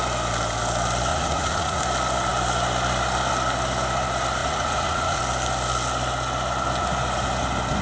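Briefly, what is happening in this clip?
Caterpillar 944 wheel loader's diesel engine running steadily as it works palm trunks.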